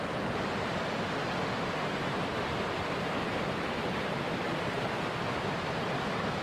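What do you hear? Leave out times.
Class 3 whitewater rapid on a river, water rushing and churning over rocks in a steady, loud, unbroken wash.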